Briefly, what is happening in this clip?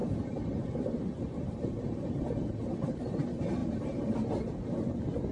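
Passenger train running at speed, heard from aboard the coach: a steady deep rumble of wheels on rails, with a few sharp clicks scattered through it.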